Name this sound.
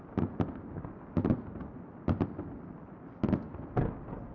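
fireworks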